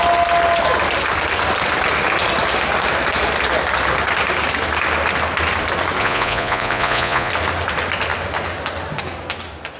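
Large audience applauding, a dense patter of many hands that gradually dies away and fades out near the end.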